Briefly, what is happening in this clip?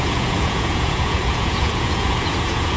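Steady outdoor street noise: a low, uneven rumble with hiss, and no distinct events.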